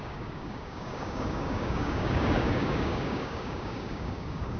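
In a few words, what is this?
waves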